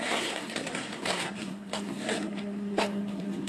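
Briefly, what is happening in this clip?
Paper bag rustling and crinkling in quick irregular crackles as a hand rummages inside it for a folded paper slip.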